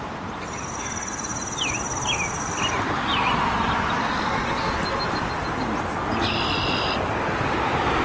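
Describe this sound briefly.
Outdoor ambience of steady background noise.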